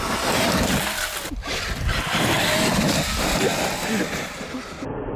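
Traxxas X-Maxx RC monster truck driving hard over loose gravel, its tyres crunching and throwing stones in uneven surges.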